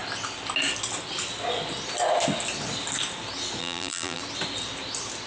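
A person eating instant noodles with chopsticks: soft wet chewing and slurping, with two sharp clicks about a second in and about four seconds in.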